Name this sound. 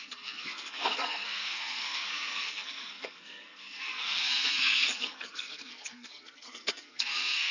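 RC car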